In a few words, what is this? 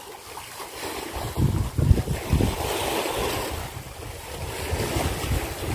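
sea waves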